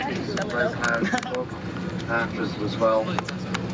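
Steady low drone of an airliner cabin, with indistinct voices talking over it.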